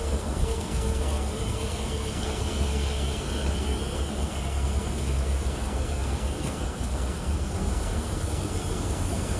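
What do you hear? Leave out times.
Cabin noise of a Mercedes-Benz 1626 coach underway at speed: a steady low rumble of engine and tyres on the road.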